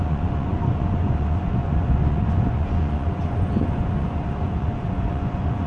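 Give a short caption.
A CAF Urbos 3 low-floor tram passing close and pulling away, leaving a steady low street rumble. A faint steady high tone holds throughout.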